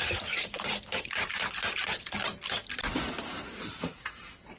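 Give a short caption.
Wire whisk beating liquid pancake batter in an enamel bowl.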